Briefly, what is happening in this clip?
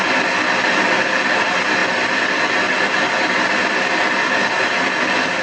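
P-SB7 ghost box sweeping through radio frequencies, giving a steady hiss of static with no clear words in it.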